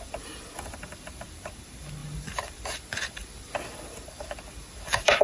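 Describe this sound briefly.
Button presses on the front panel of a CNC motion controller: scattered faint clicks and taps.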